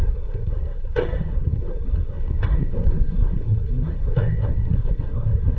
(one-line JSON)
{"title": "Tauragnai, Lithuania, rusty wire", "date": "2020-06-13 16:05:00", "description": "some piece of rusty wire protruding from the ground. contact microphones", "latitude": "55.44", "longitude": "25.81", "altitude": "188", "timezone": "Europe/Vilnius"}